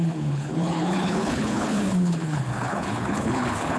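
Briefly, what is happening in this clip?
Mitsubishi Lancer Evolution rally car's turbocharged four-cylinder engine driven hard on a special stage, its pitch climbing and dropping again and again with gear changes and lifts.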